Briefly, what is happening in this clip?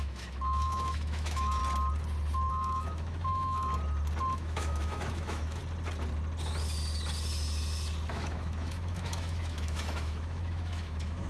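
Automated side-loader garbage truck's diesel engine running.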